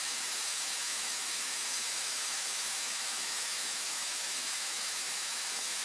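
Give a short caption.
Atlas Copco ZR 400 two-stage oil-free screw air compressor running loaded at about 7.5 bar, a loud, steady, high hiss.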